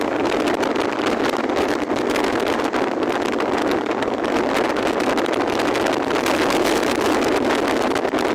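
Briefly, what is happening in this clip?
Strong wind, a loud steady rush with a few brief louder gusts.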